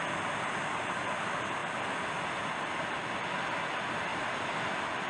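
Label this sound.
gas torch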